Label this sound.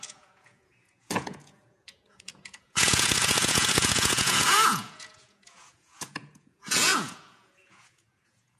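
impact wrench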